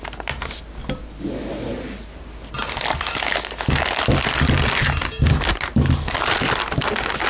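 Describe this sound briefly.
Disposable plastic piping bag crinkling and rustling as it is handled, filled and pressed flat with a scraper, in several bursts with quieter stretches between.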